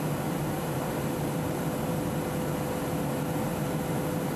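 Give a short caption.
Steady cabin noise of a Boeing 737 jet airliner in cruise: engine drone and airflow hiss with a faint steady tone.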